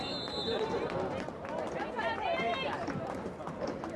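Several voices shouting and calling out on a lacrosse field, with a referee's whistle blowing steadily for about the first second. Scattered sharp clicks run through it.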